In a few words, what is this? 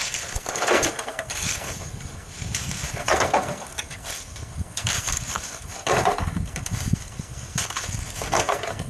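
shovel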